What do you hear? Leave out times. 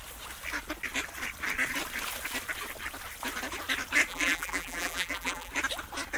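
A flock of ducks quacking continuously, with many calls overlapping.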